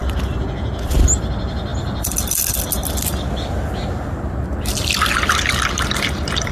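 Sunflower seeds and peanuts dropped by hand into a small bowl, a quick patter of sharp clicks about two and a half seconds in, then a burst of rustling handling about five seconds in. A couple of faint high chirps near the start.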